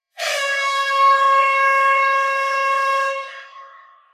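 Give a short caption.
Air horn giving one long blast.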